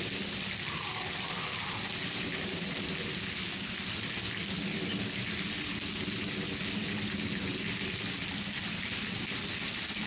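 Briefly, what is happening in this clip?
Steady rush and patter of water running over the rocks of a shallow stream, with a constant high-pitched hiss above it.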